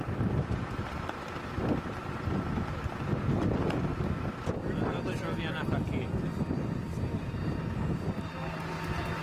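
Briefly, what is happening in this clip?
Steady flight-deck machinery noise: a constant whine over a low rumble.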